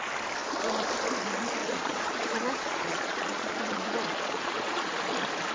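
Shallow stream running over rounded stones, a steady rush of water with small gurgles.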